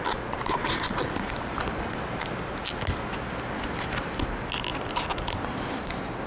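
Rubber windshield weatherstrip being pressed and worked by hand onto the edge of the glass to seat it: faint, irregular clicks and crackles, one a little louder about three seconds in.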